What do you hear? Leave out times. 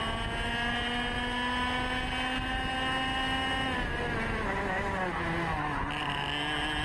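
Two-stroke TAG racing kart engine at full throttle, heard onboard with wind rush.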